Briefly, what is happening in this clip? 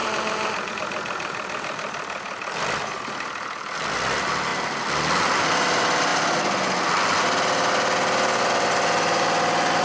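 UTB 1010 DT 4x4 tractor's diesel engine running steadily while pulling logs on a cable.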